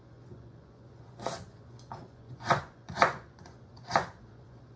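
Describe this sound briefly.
Chef's knife chopping ginger and onion on a wooden cutting board.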